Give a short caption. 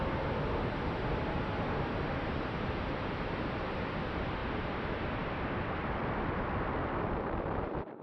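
Wind rushing loudly over the onboard camera's microphone as an RC warbird flies, over the faint steady whine of its Cobra C-2820/12 brushless electric motor and propeller.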